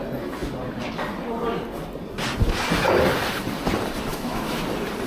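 Indistinct background voices and footsteps in a library hall, with a short low thump about two and a half seconds in.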